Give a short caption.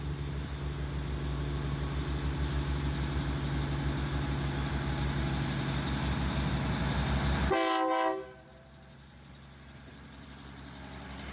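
Thai diesel railcar approaching along the platform, its engine and wheels growing steadily louder.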